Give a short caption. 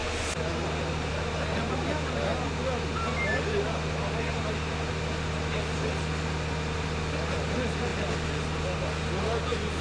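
A vehicle engine idling steadily: a constant low drone.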